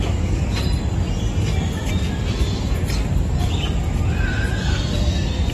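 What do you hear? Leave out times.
Many small birds chirping in short, scattered calls over a steady low rumble of background noise.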